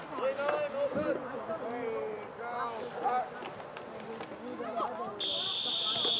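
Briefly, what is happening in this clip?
Several voices of players and onlookers calling out over one another.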